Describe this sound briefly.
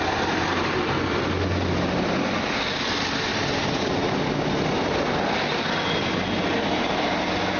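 Two coupled Class 153 diesel railcars pulling out and passing close by, their diesel engines running under power over the wheel and rail noise.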